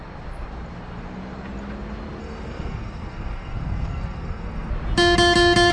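Steady city traffic ambience, a low rumble with a faint hiss. About five seconds in, loud plucked guitar notes come in over it.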